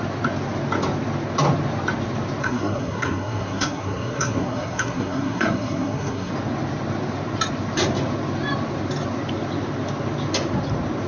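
Fork and knife clinking sharply against an iron karahi a few times while cutting into roast pigeon, over a steady ticking a little under twice a second and a low steady hum.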